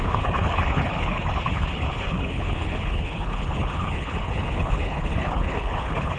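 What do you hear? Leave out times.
Motorised toy trains running past on their track: a steady whirring and rolling from the engines and coaches that goes on without a break.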